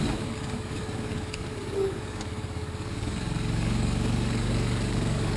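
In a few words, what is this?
buggy engine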